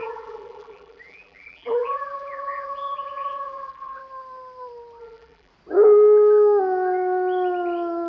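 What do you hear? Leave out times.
Wolves howling: three long, slowly falling howls.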